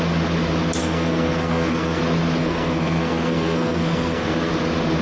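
Steady low machine hum, such as a fan or appliance running, with one small sharp click about half a second in.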